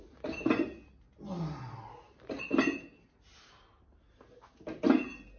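Lying leg curl repetitions on a home multi-gym machine: the machine creaks and the weight plates clink with each rep, about five times with a longer pause in the middle, along with forceful breathing.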